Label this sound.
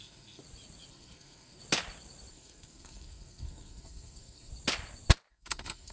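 rifle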